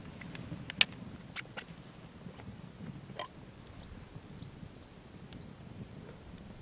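A bird calling with short whistled notes that swoop up and then down, four or five in a row around the middle. A few sharp clicks and clinks of a glass bottle and a metal pan lid being handled, the loudest about half a second in.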